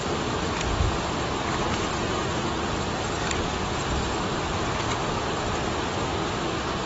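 Steady outdoor background hiss, with a few brief, very high-pitched chirps scattered through it.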